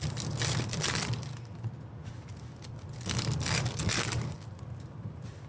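Trading-card pack wrappers being torn open and crinkled, in two bouts: about a second in, and again from about three to four seconds in.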